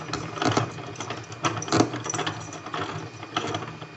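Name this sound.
lock cylinder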